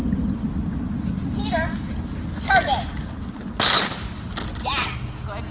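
Agility teeter board banging down onto the ground once, sharply, about three and a half seconds in, as the dog rides it over the pivot.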